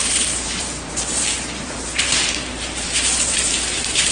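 Crinkly rustling of a Go Cat Peacock Sparkler wand toy being swished and batted by kittens, with their paws scuffling, coming in short bursts about once a second.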